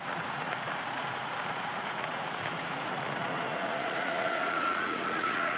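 Steady outdoor background noise coming in over a field reporter's live microphone feed, switching on abruptly about a third of half a second in after a moment of dead air, with faint passing tones in the middle.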